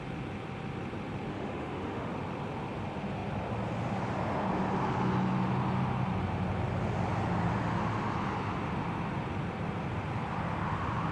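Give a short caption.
BNSF diesel locomotives at the head of an approaching freight train, a steady low engine rumble that fills in as the train nears.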